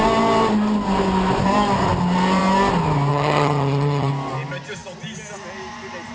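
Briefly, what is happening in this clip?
Renault Twingo R2 Evo rally car's four-cylinder engine driven hard, its pitch climbing and dropping again and again through gear changes and corners, in three clips cut abruptly one after another.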